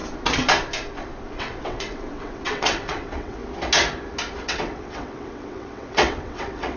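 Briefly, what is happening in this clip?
Cordless drill driving screws into a steel rack frame in short bursts.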